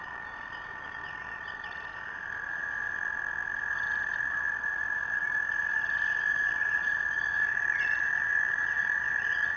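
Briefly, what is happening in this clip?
A chorus of trilling frogs.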